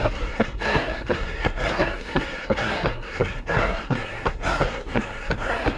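A runner's footfalls, even and about three a second, with the runner's breathing.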